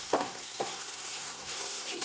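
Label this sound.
water tap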